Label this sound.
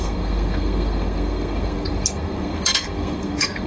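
cutlery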